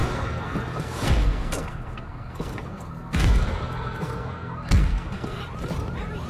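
A fast warbling alarm siren, about four rises a second, with five heavy thuds spaced a second or so apart: a front door being kicked while a floor-mounted door brace holds it shut.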